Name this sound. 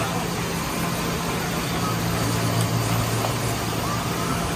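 machine hum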